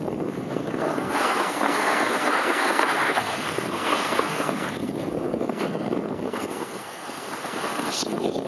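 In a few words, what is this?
snowboard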